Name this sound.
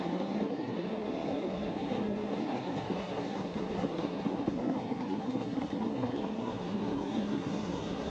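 steam train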